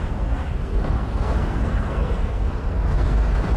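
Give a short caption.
Freight train's last autorack cars rolling past and away on the rails, with wind buffeting the microphone in a low rumble.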